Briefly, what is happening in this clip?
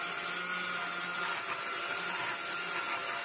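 Countertop blender motor running steadily with a constant whine, churning a thick cake batter while flour is spooned into it.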